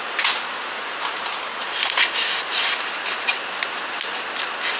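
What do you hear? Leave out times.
Scattered rustling and sharp clicks of someone moving about and handling things close to the microphone, over a steady low hiss.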